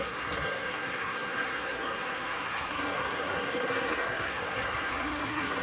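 Model train of passenger coaches and an electric locomotive rolling past on the layout's track: a steady rumble and whir of wheels and motor.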